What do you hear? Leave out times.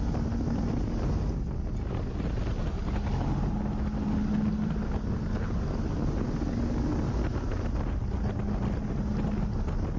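Lotus Elise 111S's 1.8 Rover K-series VVC four-cylinder engine running hard at high speed on track, with heavy wind noise on the microphone. The engine note drops and picks up again several times through the lap.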